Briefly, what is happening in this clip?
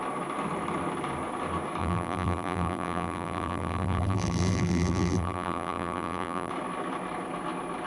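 TV-7M school lathe running with a countersink in its spindle, cutting a chamfer into a metal bar held in a milling-attachment vise.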